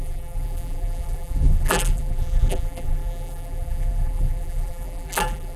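Two sharp clicks about three and a half seconds apart, over a steady low rumble.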